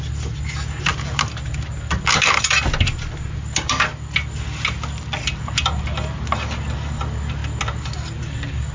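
Socket ratchet clicking and metal tools clinking while a spark plug is loosened, with a cluster of clicks two to three seconds in and scattered clicks afterwards, over a steady low hum.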